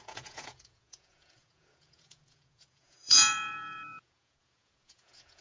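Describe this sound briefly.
Toy cars knocking together.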